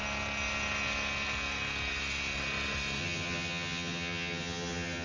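Self-launching motor glider's pylon-mounted engine and propeller running at takeoff power during the takeoff roll: a steady, loud propeller drone whose pitch eases slightly downward.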